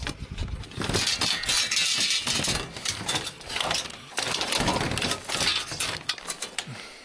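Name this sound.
scrap metal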